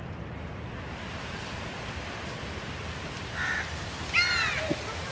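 Steady low outdoor rumble. From about three and a half seconds in, young novice monks give three short, high-pitched shouts, each rising and then falling in pitch.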